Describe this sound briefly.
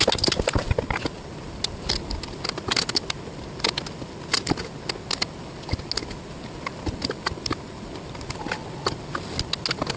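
Thin wooden jigsaw puzzle pieces clicking and tapping faintly on a tabletop as they are picked up and fitted, in scattered light taps.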